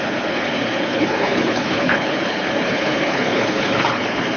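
Pet grooming blow dryer running steadily, a continuous rush of air from the nozzle as it dries a puppy's coat.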